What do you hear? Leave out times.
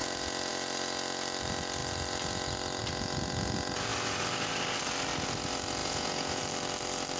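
Air compressor running with a steady hum while it pressurises a welded fuel tank for a leak test.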